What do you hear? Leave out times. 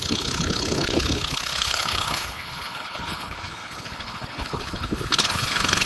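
Coleman BT200X minibike's small single-cylinder engine revving as it rides through snow.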